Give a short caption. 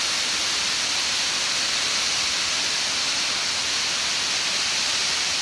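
Waterfall carrying a lot of water, a steady rush of water pouring down a rock face into a pool.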